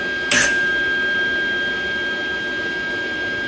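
A faint, steady, high-pitched whine over a low hum, with one sharp click about three-quarters of half a second in.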